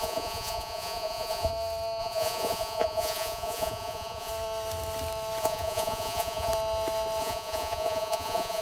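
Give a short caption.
Metal detector giving a steady buzzing tone, broken by a few short blips.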